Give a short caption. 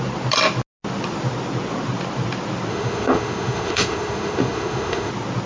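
Small 12 V DC motor of a homemade mini drill press running with a steady whine while drilling a copper-clad circuit board.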